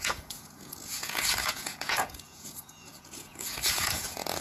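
Pages of a picture book being turned and handled: several short papery swishes and rustles.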